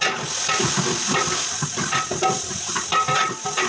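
Onions frying in hot oil in a steel pot, with a spoon stirring and clinking against the pot two or three times a second.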